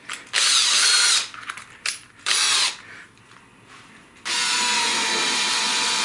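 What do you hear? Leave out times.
Cordless drill motor running in several short bursts.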